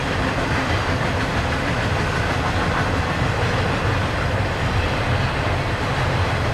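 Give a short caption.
A train running by with a steady low rumble and wheel noise.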